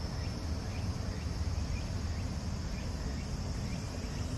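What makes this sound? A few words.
insects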